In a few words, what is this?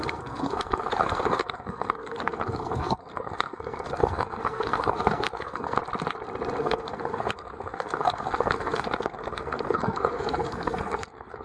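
underwater noise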